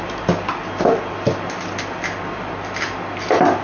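Ketchup squeezed from a plastic squeeze bottle into a plastic bowl of sorrel liquid: several short squirts and clicks, the loudest near the end.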